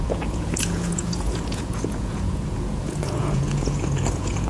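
Close-miked mouth sounds of someone chewing a soft Turkish flatbread: faint scattered wet clicks, with one sharper click about a second in.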